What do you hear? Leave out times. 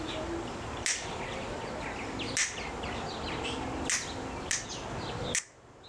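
Hand-squeezed manual staple gun driving staples into thin plywood box edges, one sharp snap per staple.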